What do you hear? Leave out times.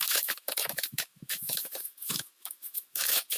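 Foil insulation lining and nylon fabric of a thermal delivery bag crinkling and rustling in irregular bursts as a plastic frame is pushed into place inside it.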